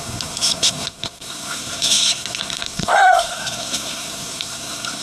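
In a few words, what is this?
loon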